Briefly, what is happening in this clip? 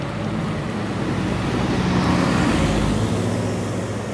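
A road vehicle passing by.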